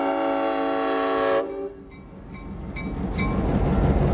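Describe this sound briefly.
Nathan M5 five-chime locomotive air horn.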